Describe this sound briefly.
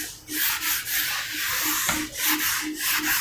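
A whiteboard being erased.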